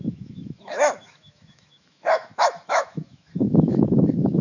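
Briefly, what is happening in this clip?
Jack Russell terrier barking: about a dozen short, sharp barks, some in quick pairs and runs of three.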